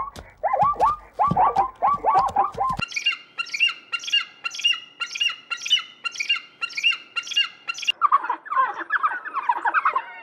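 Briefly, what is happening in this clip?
A sequence of animal calls.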